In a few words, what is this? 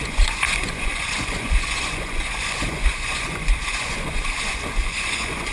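dragon boat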